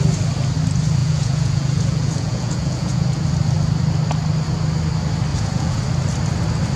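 A steady low engine rumble, like a motor vehicle running nearby, with a faint click about four seconds in.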